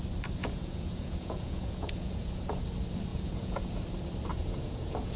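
Steady low rumble and a thin, steady high hiss, with about a dozen faint, irregular clicks.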